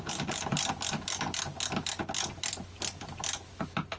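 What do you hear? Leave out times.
Hand ratcheting screwdriver clicking rapidly in three long runs with short pauses between them, as screws are driven to fix a switch fitting into a wooden cabinet panel.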